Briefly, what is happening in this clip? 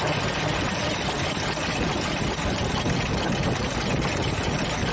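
1907 Delage Type F racing car on the move, heard from under the car at the rear axle.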